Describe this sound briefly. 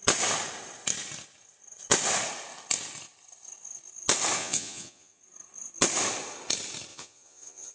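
A 30-shot multicolour crackling aerial fireworks cake firing.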